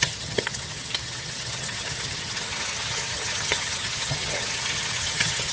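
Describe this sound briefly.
Shrimp and onions sizzling as they fry in oil in a pot, the hiss growing gradually louder. Scattered short knocks and scrapes of a spoon stirring against the pot.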